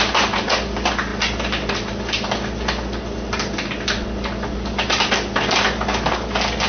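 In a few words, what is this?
package crumpling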